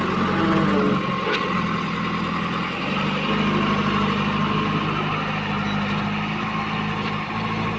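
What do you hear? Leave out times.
JCB 3DX backhoe loader's diesel engine running under load as the front loader works soil; the engine note sags and picks up again several times, with a thin steady whine above it.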